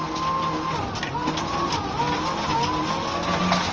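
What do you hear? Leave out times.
Rally-tuned Mitsubishi Lancer Evolution X's turbocharged four-cylinder engine, heard from inside the cabin, pulling hard at high revs.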